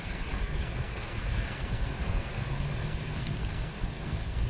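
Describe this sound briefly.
Storm wind buffeting the microphone: a loud, gusting low rumble over a steady rushing hiss.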